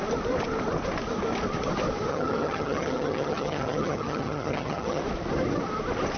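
The electric motor of an electric enduro motorcycle (MG160A 12 kW) is running at a fairly steady speed under part throttle. It gives a steady whine that wavers slightly, over a rough low rumble with scattered knocks.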